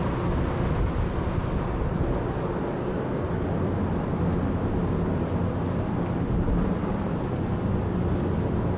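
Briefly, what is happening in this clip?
Steady low hum and rumble of a running machine.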